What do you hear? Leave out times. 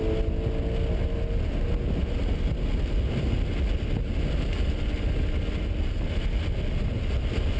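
BMW 3 Series engine pulling hard at track speed, heard from inside the cabin.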